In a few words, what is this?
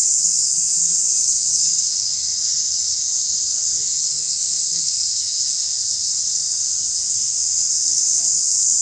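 insects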